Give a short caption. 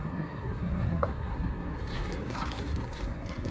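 Small fishing boat on the water: a steady low rumble with a faint steady hum and a few scattered light clicks and knocks.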